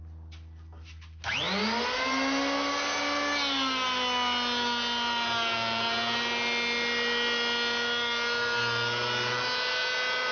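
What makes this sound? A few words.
electric planer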